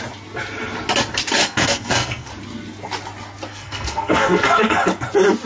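Two spells of quick clattering and knocking of kitchen things, about half a second in and again near the end; a man's voice sounds through the second spell.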